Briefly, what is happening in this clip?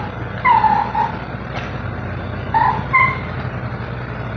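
Cat mewing.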